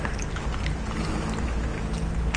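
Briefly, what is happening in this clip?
Black-capped capuchin monkey chewing gummy bears close to the microphone: soft, irregular smacking clicks of the mouth and lips.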